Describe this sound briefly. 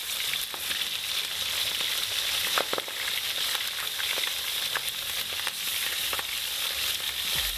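Chicken drumsticks sizzling in hot sunflower oil in a cast-iron kazan over medium heat: a steady frying hiss with scattered sharp pops of spattering oil.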